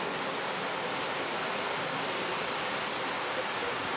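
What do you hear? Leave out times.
Gulfstream II's two Rolls-Royce Spey turbofans at takeoff power, a loud, steady jet rush as the aircraft rolls away down the runway.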